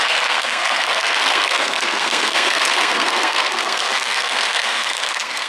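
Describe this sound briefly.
OO gauge model train running past close by.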